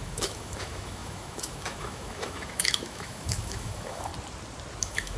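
A person chewing a mouthful of noodles, with scattered soft, wet mouth clicks and a few slightly louder clicks about halfway through.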